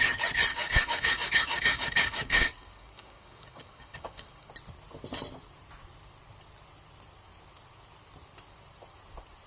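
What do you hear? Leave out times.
Hacksaw cutting into a flattened welding rod in rapid, even back-and-forth strokes, notching it for a lure's barb.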